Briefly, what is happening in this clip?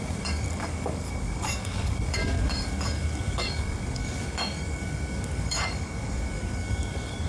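Cashews and raisins sizzling in ghee in a small iron kadai, frying until golden. A ladle stirs them, scraping and clinking against the pan in many short, irregular knocks over a steady hiss.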